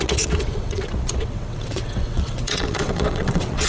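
Scattered light clicks and taps of a wrench working the 10 mm nuts on a car battery's terminal clamps, a few near the start and more from about two and a half seconds in.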